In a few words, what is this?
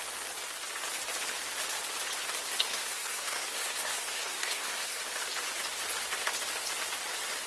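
rain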